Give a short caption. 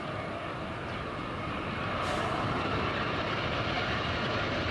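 Airliner on landing approach passing close by.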